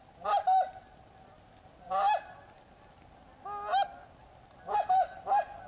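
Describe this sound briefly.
Canada geese honking.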